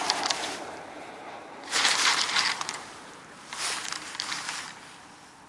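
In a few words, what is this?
rustling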